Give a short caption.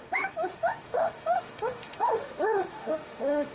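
Three-week-old golden retriever puppies yipping, whimpering and giving small barks in quick succession, one after another.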